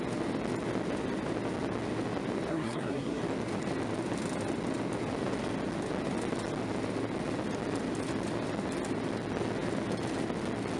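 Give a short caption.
Boeing 737-900ER heard from the cabin during its takeoff roll: the CFM56-7B turbofan engines at takeoff power and the rumble of the wheels on the runway make one loud, steady noise. A few faint clicks come through it.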